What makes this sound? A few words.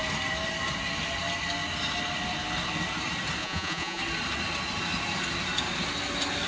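electric train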